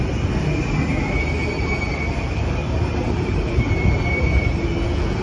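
Rubber-tyred electric articulated shuttle tram moving off slowly: a low steady rumble with a thin high whine that wavers in pitch and comes and goes.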